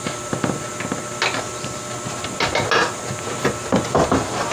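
The metal cover of a DVD player being fitted back onto the chassis and handled: a scattering of light metallic clicks and knocks, the loudest about three seconds in.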